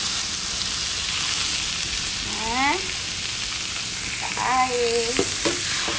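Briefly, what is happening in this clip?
Shredded vegetables, tempeh and tofu stir-frying in a wok, sizzling steadily as they are stirred.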